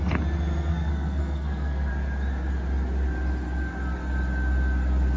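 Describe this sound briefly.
Class 158 diesel multiple unit's engines powering up as it pulls away.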